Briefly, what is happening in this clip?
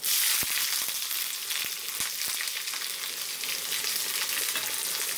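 Onions dropped into hot oil with mustard seeds and curry leaves in a kadai for a tempering.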